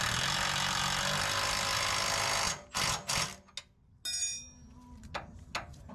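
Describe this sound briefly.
Cordless impact wrench hammering a bolt tight on the traction bar mount.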